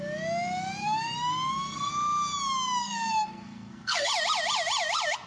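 A mouth-blown toy whistle imitating an ambulance siren. First comes one long tone that rises slowly and then falls. After a short break comes a fast warbling wail of about four swoops a second.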